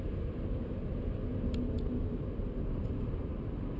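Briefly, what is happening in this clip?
Cabin sound of a BMW 125d's four-cylinder turbodiesel under way at about 100 to 120 km/h: the engine note rises and falls as the car accelerates and eases off through the corners, over a steady rumble of road and tyre noise.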